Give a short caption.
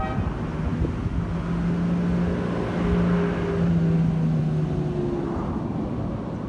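A motor vehicle passing.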